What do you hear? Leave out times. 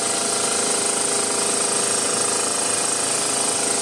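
Small homemade steam engine running at full throttle on steam at about 20 psi, a steady rapid chatter.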